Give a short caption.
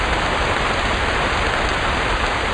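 Heavy rain falling.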